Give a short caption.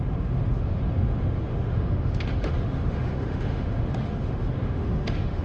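Steady low rumble from a handlebar-mounted camera on an Apollo Explore electric scooter on a brick plaza, with a few sharp clicks and knocks.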